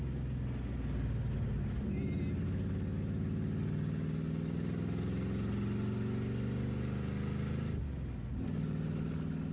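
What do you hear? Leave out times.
The 400 cubic inch V8 of a 1967 Pontiac Firebird running with its exhaust cutouts open, heard from inside the cabin while the car is driven through the gears of its five-speed Tremec manual.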